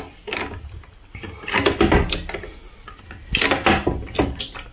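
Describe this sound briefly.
Hand lever pop-rivet gun being squeezed to set a blind rivet.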